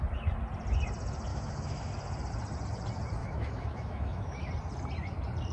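Songbirds in the background: one high, rapid trill lasting about two and a half seconds and a few short chirps, with another trill starting near the end. A low, steady rumble runs underneath.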